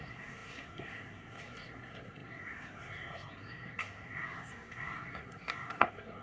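Crows cawing repeatedly in short calls over steady open-air background noise, with a few sharp clicks, the loudest about six seconds in.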